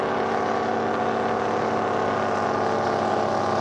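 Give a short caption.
Racing jet boat's engine running loud and steady at full speed.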